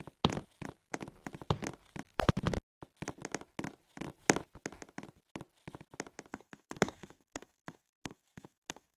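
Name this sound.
tapping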